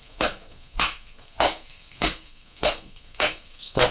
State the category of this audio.
Sound effects > Objects / House appliances